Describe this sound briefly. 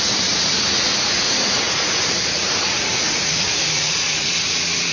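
Pulling tractor's engine working hard under load.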